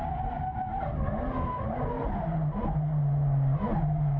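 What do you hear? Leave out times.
In-cabin sound of an 800 hp Nissan S15 Silvia drift car being driven hard through a drift: the engine revs up and down again and again, with tyre squeal.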